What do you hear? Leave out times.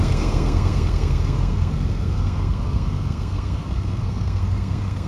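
Engines of WWII German military vehicles driving past one after another on a dirt track.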